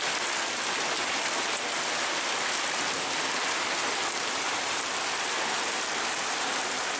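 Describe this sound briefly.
Heavy thunderstorm downpour pouring onto pavement and a parked car, a loud, steady hiss.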